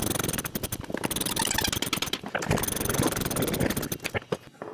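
Socket ratchet wrench clicking rapidly as nuts are run down on anchor bolts to clamp a mud sill. The clicking stops about four and a half seconds in, with one sharp click near the end.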